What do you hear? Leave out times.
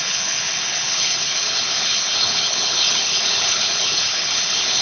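Festool track saw running on its guide rail and cutting slowly through a thick live-edge hardwood slab. It gives a steady high whine over the hiss of the dust extractor, which is hooked to the saw.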